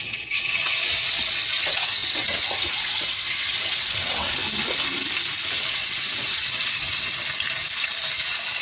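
Pieces of marinated chicken frying in hot sunflower oil in a non-stick pan: a steady, mostly high-pitched sizzle with faint crackles that starts suddenly as the first pieces go in and swells briefly near the end.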